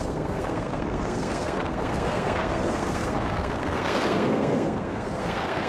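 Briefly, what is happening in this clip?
Wind buffeting the camera microphone during a fast ski run.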